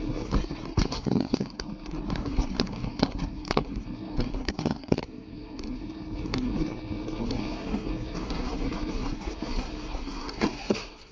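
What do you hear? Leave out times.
A mountain bike ridden over a dirt trail strewn with dry leaves and heard up close from the bike: a steady rumble of tyres and rushing air, broken by frequent rattling knocks over bumps.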